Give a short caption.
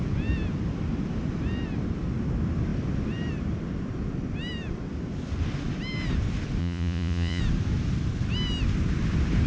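Steady rush of surf and wind.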